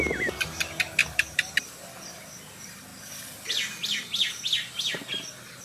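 Small birds chirping: a few short curved calls at the start, a quick run of sharp chirps about half a second in, and a group of falling chirps around three and a half to four and a half seconds in.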